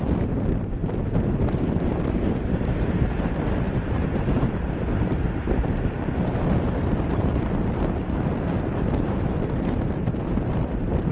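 Strong wind buffeting the microphone over the steady jet engine noise of an Airbus A330-200 rolling out along the runway after touchdown.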